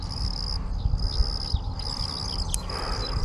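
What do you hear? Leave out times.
Field insects trilling.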